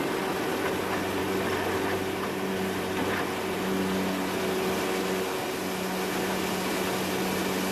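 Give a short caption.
The engine and propeller of a remotely piloted Pawnee aircraft, heard from inside its fuselage, running at steady high power through the take-off run and climb.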